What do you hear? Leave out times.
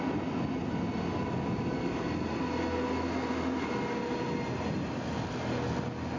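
Road traffic going past close by: an orange wheeled excavator driving along with cars, its diesel engine and tyres giving a steady, loud noise with a held whine.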